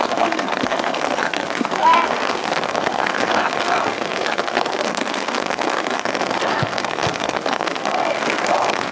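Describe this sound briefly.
Steady patter of rain with players' shouts across the football pitch.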